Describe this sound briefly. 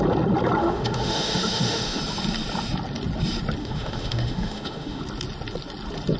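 Scuba diver breathing through a regulator underwater.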